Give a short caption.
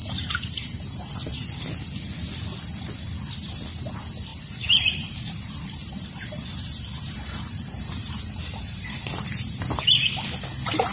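Insects droning steadily at a high pitch in a rural field.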